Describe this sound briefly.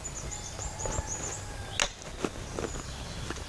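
Scattered sharp clicks and knocks from handling a fish spear gun.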